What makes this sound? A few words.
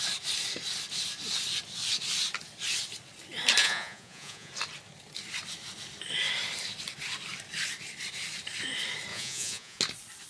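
water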